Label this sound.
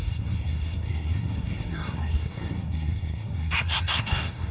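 insects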